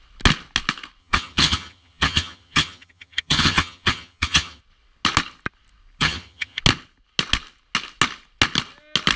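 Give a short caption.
Revolvers firing in a field-shooting stage.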